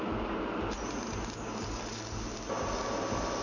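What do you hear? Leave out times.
Machine-shop noise from metalworking machines running steadily. The sound changes abruptly a few times, and a lathe turning a metal part is heard in the later part.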